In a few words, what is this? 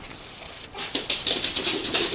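dog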